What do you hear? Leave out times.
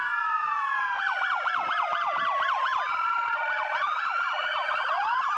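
Several police car sirens sounding at once from an approaching line of patrol cars. Slow rising-and-falling wails overlap a fast yelp, and more sirens join as the cars draw near.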